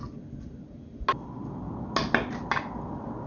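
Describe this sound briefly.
Light clicks and knocks of seasoned cauliflower florets and carrot slices dropping into a glass baking dish, scooped from a bowl with a wooden spoon.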